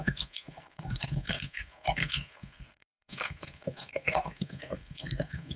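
Computer keyboard typing: quick, irregular keystrokes, with a short break about halfway through.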